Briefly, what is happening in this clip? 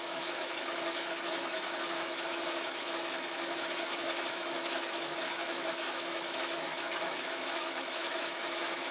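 Logan metal lathe running in back gear, a steady mechanical gear whine, while a boring bar chases internal threads.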